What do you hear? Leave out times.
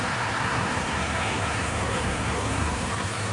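Ema F121 single-spindle shaper and its 3-roll power feeder running under power: a steady electric-motor hum and whir that holds even throughout, with no knocks or changes in speed, a sound the owner judges to be good.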